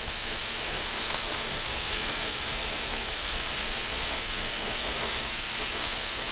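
Steady, loud, even hiss like static on the aircraft's radio and intercom audio feed, heard between transmissions.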